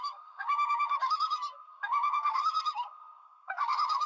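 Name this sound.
warbling call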